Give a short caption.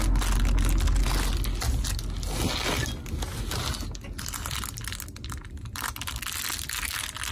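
Small clear plastic packaging bag crinkling as hands handle and open it, in irregular crackles.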